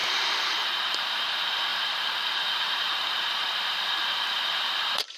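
A single sharp air rifle shot about four and a half seconds in, followed by a few fainter clicks, over a steady hiss.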